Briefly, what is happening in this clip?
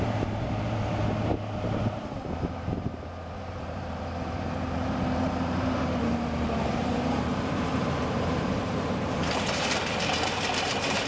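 1997 Case IH 2188 combine's diesel engine running while the machine drives and turns, a steady low drone with rattle.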